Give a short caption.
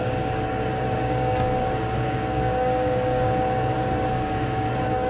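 Paint booth exhaust fan running with a steady hum, and a few light clicks as clips are pulled off a fabric-wrapped lure.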